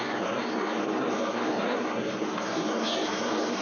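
A steady high-pitched insect trill, like crickets, holds over a constant wash of outdoor background noise. A single short chirp comes about three seconds in.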